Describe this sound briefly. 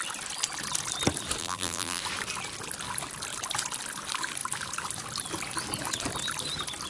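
Water trickling and splashing steadily as it spills from a fountain of stacked glazed earthenware jars into a small pond.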